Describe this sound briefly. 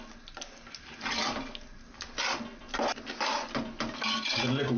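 A steel serving spoon stirring chicken pieces and green masala paste around a large metal pot. Irregular scrapes and clinks of the spoon against the pot's sides and base as the paste is mixed through the chicken.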